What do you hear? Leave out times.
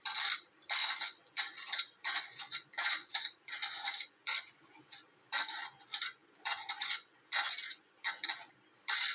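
Boiled, chilled potato rubbed down a flat metal hand grater whose tip rests on a plate.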